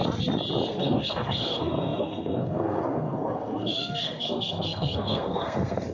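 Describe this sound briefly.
Riding on a motorcycle in a group of motorcycles: engine noise and wind rushing over the microphone, with a steady high-pitched tone that cuts in and out several times.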